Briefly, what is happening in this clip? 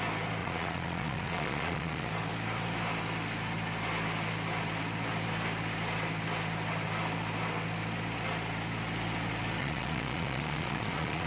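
1958 Cockshutt 540 tractor's four-cylinder flathead engine running steadily at a constant speed as the tractor drives across the field.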